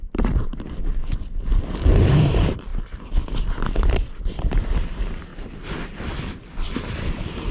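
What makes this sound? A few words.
fabric rustling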